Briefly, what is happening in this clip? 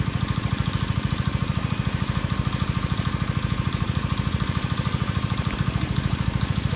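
A small engine running steadily at idle with a fast, even pulse that does not change.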